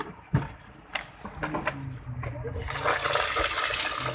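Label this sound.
shaken puffed rice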